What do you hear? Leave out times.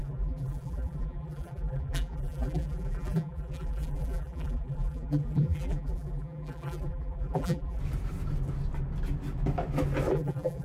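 Gloved hands handling a cardboard trading-card box as its lid comes off and the inner box is lifted out: scattered soft knocks, taps and rubbing, over a steady low hum.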